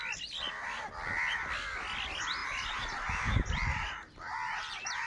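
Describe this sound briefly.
A large flock of house crows cawing, many calls overlapping with hardly a break.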